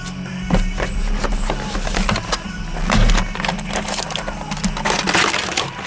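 Cardboard trading-card boxes being handled and set down on a tabletop: a few sharp taps and knocks, the loudest about two and a half seconds in, over a steady low hum.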